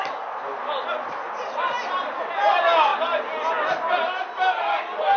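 Several men's voices shouting and calling out across a football pitch during play, raised and loud throughout.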